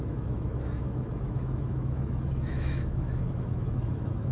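Semi truck's diesel engine idling, heard from inside the cab as a steady low rumble, with a brief hiss about three seconds in.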